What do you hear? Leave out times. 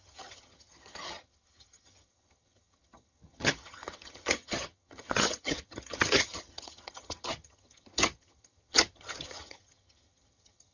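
Hands squeezing, pulling and stretching a large soft slime: irregular runs of sticky clicks, crackles and pops as air pockets burst, with brief pauses.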